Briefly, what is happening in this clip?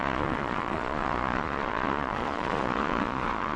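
Busy city street at night: steady traffic noise from the road alongside, with the voices of passing pedestrians.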